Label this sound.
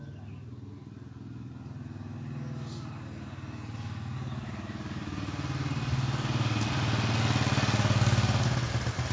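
motorcycle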